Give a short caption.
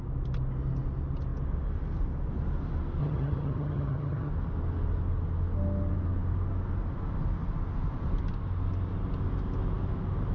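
Steady road and tyre rumble heard inside the cabin of a 2024 Range Rover Evoque cruising at motorway speed, with a low hum from its 2.0-litre four-cylinder petrol engine.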